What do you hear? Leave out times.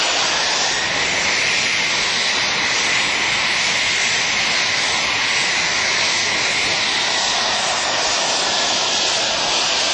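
F-35 Lightning II's single Pratt & Whitney F135 turbofan running at low power with a steady jet whine.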